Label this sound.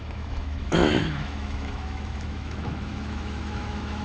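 wheel loader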